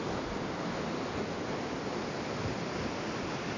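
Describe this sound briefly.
A waterfall in full flood: a steady, loud rush of heavy, muddy water pouring down the rock face.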